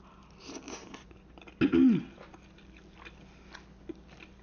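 Close-miked chewing of a sauce-coated piece of seafood, with small wet mouth clicks. About two seconds in, a short hum of enjoyment falls in pitch.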